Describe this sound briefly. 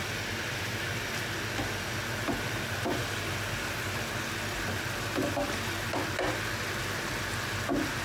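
Marinated beef slices frying in their pooled marinade liquid in a frying pan, a faint steady sizzle. Scattered clicks and taps of tongs against the pan and meat as the slices are turned.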